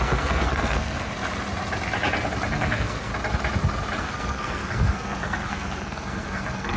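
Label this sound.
forklift engine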